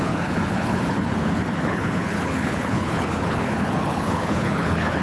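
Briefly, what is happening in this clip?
Steady road traffic noise, a continuous rumble with the low hum of vehicle engines.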